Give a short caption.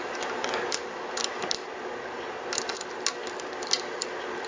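Steel lock pick clicking and scraping against the pins of a Sargent Signature LFIC lock cylinder under tension: irregular light metallic ticks as the sidebar pins are probed one by one. A faint steady hum runs underneath.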